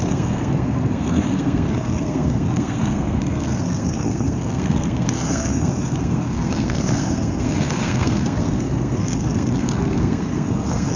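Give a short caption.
Steady wind and lapping river water over a low, even rumble from a distant diesel freight train.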